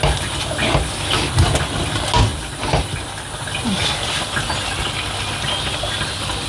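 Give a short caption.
Kitchenware clatter: a spoon knocking and scraping against metal pots and dishes in irregular sharp clinks and knocks.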